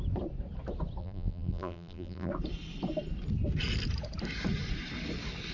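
Wind buffeting the microphone and water lapping against an aluminum boat hull, with small knocks from handling a spinning rod. About three and a half seconds in there is a short burst of hiss, followed by a steady, finer hiss.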